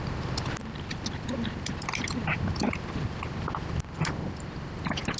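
Scattered small clicks, taps and crunches from a 3D printer hot end assembly being handled and pulled apart, with a quick cluster of louder clicks near the end.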